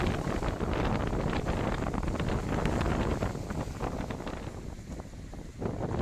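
Wind buffeting the microphone, with surf breaking underneath. The gusts ease briefly about four and a half seconds in and pick up again a second later.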